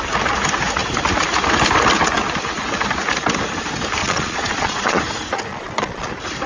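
Mountain bike riding fast down a dirt singletrack: steady tyre and wind noise on the microphone, with several sharp knocks and rattles from the bike over bumps. It eases off somewhat near the end.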